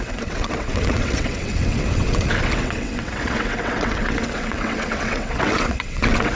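Mountain bike rolling fast over a dry dirt and gravel trail: steady tyre rumble on the ground with scattered clicks and rattles from the bike over bumps, a burst of sharper rattles about five and a half seconds in.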